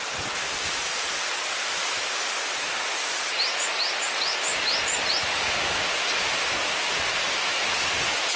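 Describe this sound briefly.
Steady rushing wash of sea surf along a rocky coast.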